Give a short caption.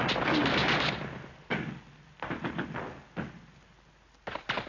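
Battle gunfire: repeated bursts of rapid machine-gun fire.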